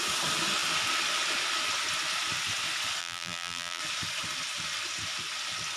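Onions, urad dal, green chillies, ginger and curry leaves sizzling steadily in hot oil in a wok, stirred with a wooden spatula at first; the sizzle eases slightly toward the end.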